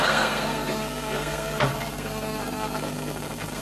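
Steady low electrical hum with a single sharp click about one and a half seconds in.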